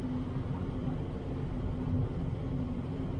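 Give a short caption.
Fiat Bravo 1.6's engine humming at steady revs under a low rumble of tyre and road noise on a snow-covered road, heard inside the car's cabin.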